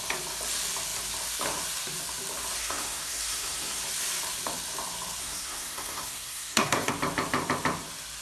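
Chopped tomatoes and onions sizzling in hot oil in a non-stick wok, stirred with a wooden spatula that scrapes and clacks against the pan. About six and a half seconds in comes a quick run of about nine knocks of the spatula on the pan, the loudest part, and one more knock near the end.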